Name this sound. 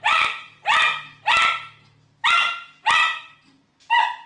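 dog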